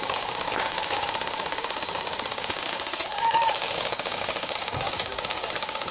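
Airsoft guns firing on full auto: a fast, even rattle of many shots a second, kept up without a break. Faint shouting voices sound over it.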